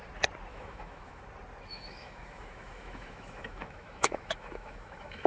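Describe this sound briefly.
Steady low hum of a car running.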